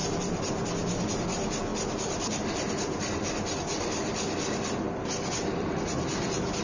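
A raw potato being grated on a small flat stainless-steel hand grater in quick repeated rasping strokes, with a brief pause about four and a half seconds in.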